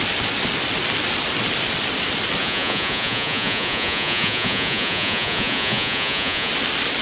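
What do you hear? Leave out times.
Heavy rain falling steadily in a forest: a dense, even hiss that does not let up.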